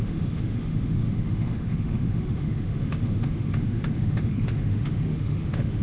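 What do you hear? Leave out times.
Jet airliner cabin noise in flight: a steady low roar from the engines and the airflow past the fuselage. Scattered light clicks run through it.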